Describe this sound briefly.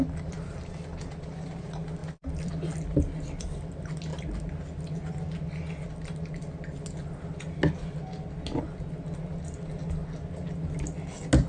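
Close-miked wet eating sounds: chewing and squishing of noodles and paneer manchurian in gravy.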